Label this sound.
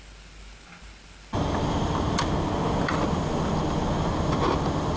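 microphone noise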